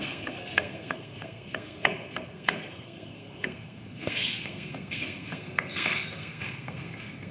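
Kitchen knife chopping onion on a wooden block: irregular sharp knocks of the blade on the wood, about two a second, with a couple of brief scraping sounds.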